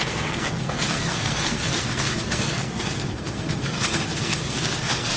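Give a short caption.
Hands mixing chopped spinach leaves with grated cheese and seasoning in a bowl: soft, irregular rustling.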